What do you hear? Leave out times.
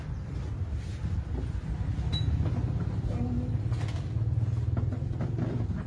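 A steady low rumble like a nearby engine running, with faint background voices and a few light clicks.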